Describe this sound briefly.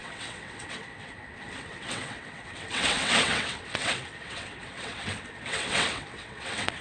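A baby monkey scrambling over a large plush teddy bear.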